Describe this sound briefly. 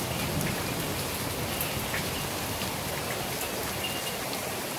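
Heavy rain pouring down steadily, drops splashing on wet paving.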